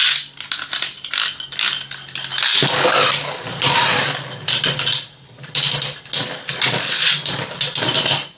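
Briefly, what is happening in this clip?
Two Metal Fight Beyblade tops, Thief Phoenix E230GCF and Pirates Orochi 145D, spinning in a plastic stadium.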